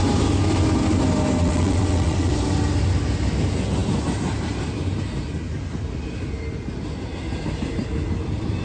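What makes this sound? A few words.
freight train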